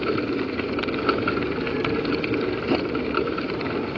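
Bicycle ridden uphill on asphalt, picked up by a handlebar-mounted camera: steady tyre and wind noise with small irregular clicks and rattles.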